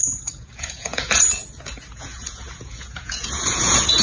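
Squirrel monkey giving short, high-pitched peeps, a couple at the start and another about a second in. From about three seconds in there is a steady hiss with faint rustling.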